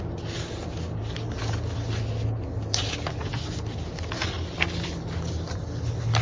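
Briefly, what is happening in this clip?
Paper handling: thick pages of a handmade junk journal being turned and photo cards and tags slid and lifted, with irregular rustles, light scrapes and soft taps over a low steady hum.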